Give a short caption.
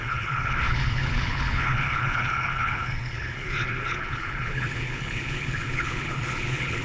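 Airflow of paraglider flight buffeting the microphone.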